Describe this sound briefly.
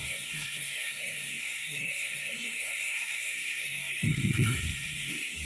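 Electric permanent-makeup tattoo pen buzzing steadily while tattooing an eyebrow.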